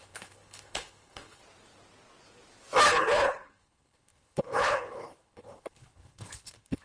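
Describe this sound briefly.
Pit bull puppy barking.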